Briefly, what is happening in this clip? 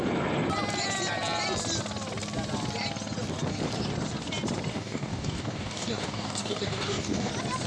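Helicopter flying overhead.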